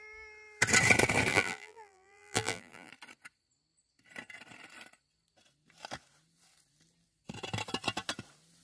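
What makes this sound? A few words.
debris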